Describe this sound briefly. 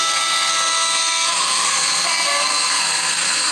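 Sound decoder of a Cavalex OO-gauge Class 56 model locomotive playing Class 56 diesel engine sound through its onboard speaker, together with the running noise of the model and its wagons on the track.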